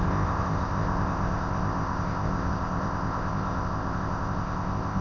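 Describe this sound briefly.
Farm tractor engine running steadily as the tractor drives along.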